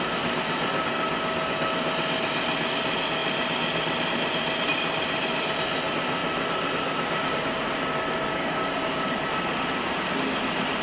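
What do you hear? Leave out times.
Workshop machinery running steadily: a constant mechanical hum with a steady pitched whine that does not change.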